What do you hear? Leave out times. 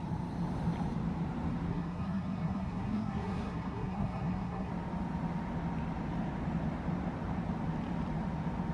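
A Brussels STIB tram, a Bombardier Flexity Outlook of the 3000 series, running in on its rails. The running noise grows louder as it nears, peaks with a short hiss.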